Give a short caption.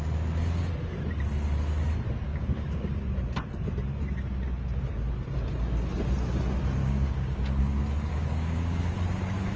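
A Nissan Terrano I's engine and drivetrain heard from inside the cabin while it is driven on a dirt track. The engine pitch climbs and drops again and again, over steady road noise, with a couple of sharp knocks.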